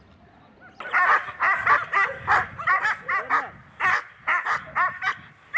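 Dog barking rapidly and insistently, about three barks a second, starting about half a second in and cutting off suddenly at the end.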